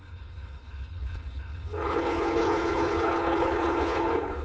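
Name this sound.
train horn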